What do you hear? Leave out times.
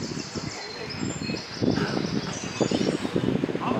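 Indistinct voices of people talking.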